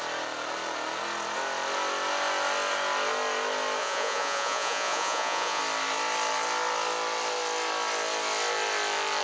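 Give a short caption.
Ford 4x4 pickup truck's engine held at high revs under heavy load while pulling a weight-transfer sled.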